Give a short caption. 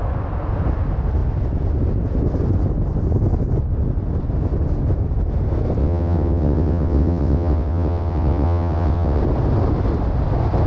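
Car driving along a road: a steady low rumble of tyres and engine, with wind noise on the microphone.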